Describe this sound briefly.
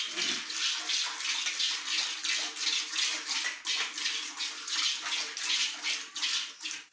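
Hand milking a cow.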